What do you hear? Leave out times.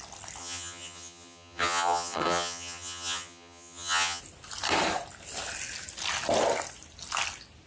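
Wooden spoon stirring and folding sauced pasta and shredded cheese in a pot: faint, irregular wet mixing strokes with short pauses and a few sharper knocks of the spoon.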